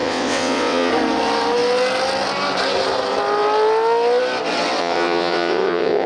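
Ford Cosworth DFV 3-litre V8 of a John Player Special Lotus Formula 1 car running on track, passing and pulling away into a corner. The engine note sags as the driver lifts off and climbs again under throttle, twice.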